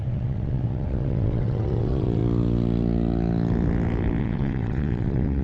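Motorcycle engine running steadily while riding, with a hiss of wind and road noise.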